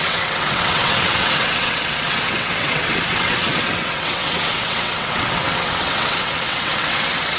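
Engine-driven pressure washer running steadily: a low engine hum under the hiss of the water jet.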